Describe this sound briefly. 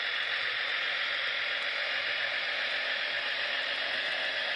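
HO-scale model freight train, led by a Broadway Limited Imports Union Pacific Centipede diesel, running along the track with a steady rolling noise.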